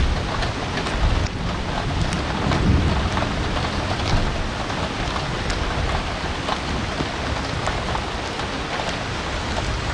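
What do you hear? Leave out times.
Heavy thunderstorm rain falling steadily, with many sharp drop ticks on nearby surfaces.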